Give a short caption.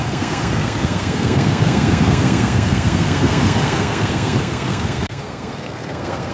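Sea waves breaking and washing over a rocky shelf, with wind rumbling on the microphone.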